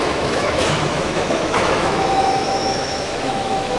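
Electric 1/12-scale GT12 radio-controlled racing cars running on a carpet track: a steady rush of motors and tyres, broken by a couple of sharp clacks about one and two seconds in. A thin, steady motor whine sets in about halfway.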